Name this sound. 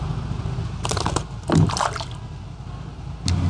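engine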